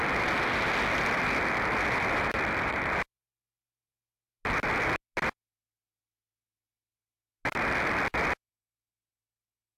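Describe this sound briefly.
Shortwave receiver in AM mode tuned to 9590 kHz, giving loud, even static and hiss with no programme audible yet, ahead of the station's scheduled broadcast.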